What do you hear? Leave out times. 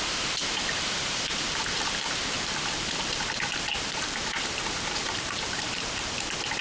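A European badger chewing and crunching food, heard as irregular crisp clicks over a steady hiss.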